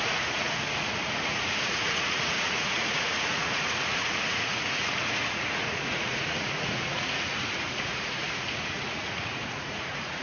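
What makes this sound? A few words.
wind noise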